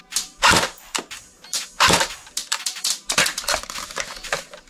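Airsoft AK-47 firing two single shots of 0.25 g BBs about a second and a half apart through a chronograph fitted on its muzzle, for a velocity reading of about 270 fps. Lighter clicks and taps of handling follow.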